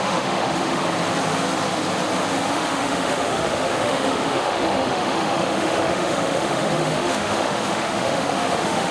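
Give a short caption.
A field of winged sprint cars racing together, their 410-cubic-inch V8 engines running hard in an unbroken, overlapping din.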